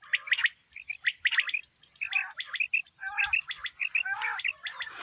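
Common quail calling: short, clipped chirps in quick groups of two or three, repeated throughout. About four and a half seconds in, a louder burst of rustling noise.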